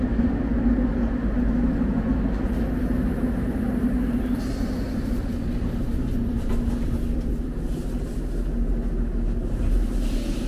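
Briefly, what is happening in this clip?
Subway train running, heard from inside the carriage: a steady rumble with a low, droning hum.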